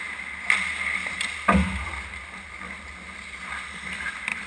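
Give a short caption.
Ice hockey play in an arena: a steady scrape and hiss of skates on the ice, broken by occasional sharp knocks of sticks and puck.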